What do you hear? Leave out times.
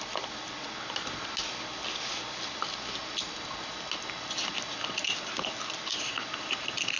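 Shetland sheepdog puppy gnawing on a large rawhide chew: irregular clicks and crunches of teeth on the hide, coming in bunches with short pauses between them.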